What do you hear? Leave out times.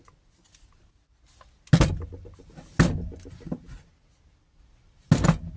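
Handling noises of a Parkside 12 V cordless jigsaw and small parts on a workbench: scattered clicks, knocks and rattles as they are picked up, turned over and set down.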